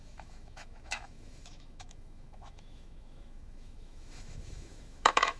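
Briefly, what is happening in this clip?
Light clicks and taps from handling the drill set's hard plastic parts.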